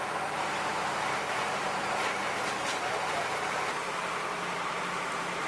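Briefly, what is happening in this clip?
Steady outdoor noise at a large fire: a constant rushing noise over the low, even hum of a running engine.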